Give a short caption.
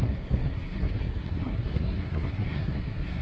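Wind buffeting the camera microphone as a road bike descends a mountain road at 30 to almost 50 km/h, a loud, steady low rush.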